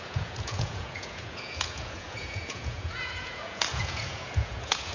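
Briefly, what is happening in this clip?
Badminton rally.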